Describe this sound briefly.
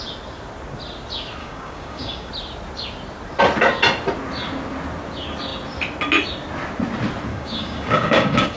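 Washing up at a steel kitchen sink: a cup and dishes clinking and knocking against the basin, with tap water running.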